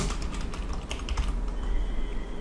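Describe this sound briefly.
Typing on a computer keyboard: quick, irregular keystrokes.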